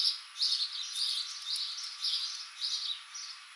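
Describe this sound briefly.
Small songbirds chirping: short, high chirps in quick runs of several at a time, with brief pauses between runs.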